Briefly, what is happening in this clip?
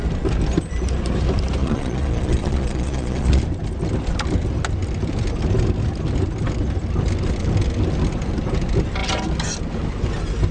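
Jeep crawling over a rocky dirt trail: a steady low engine and drivetrain rumble with scattered knocks and rattles from the rough ground, heard from inside the cab.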